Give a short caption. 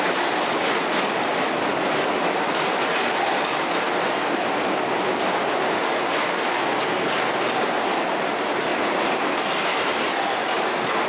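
New York City Subway R68 train with Westinghouse propulsion running into the station, a steady rumble of steel wheels on rail with a rapid clatter of clicks over the rail joints.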